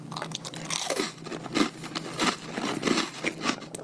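A bite into a Golden Oreo sandwich cookie followed by repeated crisp crunching as it is chewed close to the microphone.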